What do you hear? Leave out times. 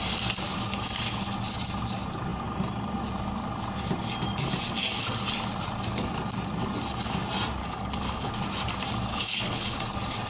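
A sheet of origami paper being folded by hand, with faint rustling and many short crisp crackles and scrapes as creases are pressed, over a low steady hum.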